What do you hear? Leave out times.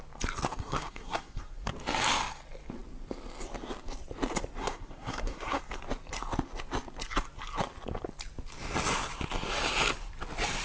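Close-up biting and chewing of porous foam ice: a soft, crackly crunching that goes on throughout, with several louder bites along the way.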